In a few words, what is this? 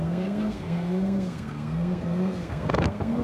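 car engine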